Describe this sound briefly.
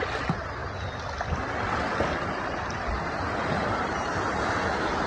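Small sea waves breaking and washing up a shallow sandy shore.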